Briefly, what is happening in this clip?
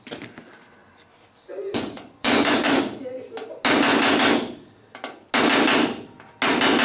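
Hammer blows on a metal punch held against copper sheet, each blow ringing.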